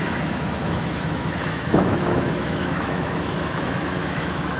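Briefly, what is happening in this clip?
Norfolk Southern ES44DC diesel locomotive running steadily as the train rolls slowly past, its engine heard as a low hum under a noisy bed.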